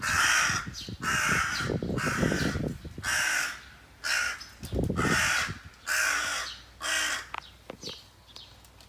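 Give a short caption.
A crow cawing over and over.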